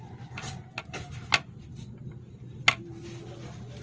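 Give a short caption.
Irregular clicks and knocks of a plastic water bottle and its snap-on cap being handled and set down.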